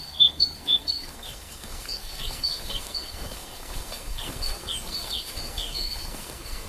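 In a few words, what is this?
songbird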